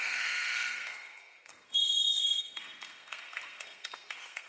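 A gym scoreboard buzzer sounds loudly for under a second and fades away, marking the clock running out. Then a referee's whistle blows once, shrill and about half a second long, followed by a few basketball bounces on the hardwood floor.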